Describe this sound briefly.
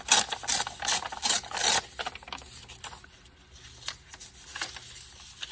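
Paper rustling and crinkling as hands handle and position pieces of craft paper.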